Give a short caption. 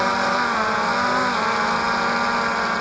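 DJI Phantom quadcopter's motors and propellers buzzing close to the microphone, a steady multi-toned hum whose pitch wavers as the drone adjusts its height and position.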